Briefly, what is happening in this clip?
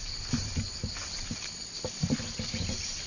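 Footsteps and rustling as people walk through undergrowth on a forest path, over a steady high insect drone.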